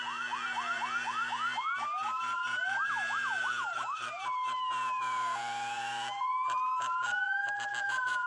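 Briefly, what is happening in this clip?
Several fire engine sirens sounding at once.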